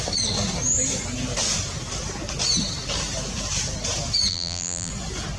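High-pitched short chirps, about six spread over the few seconds, each a quick slide in pitch, over faint rustling.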